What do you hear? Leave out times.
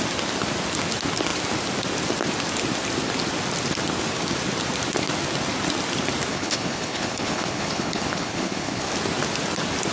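Wood campfire burning: a steady hiss of flames with sharp, irregular crackles and pops from the burning logs.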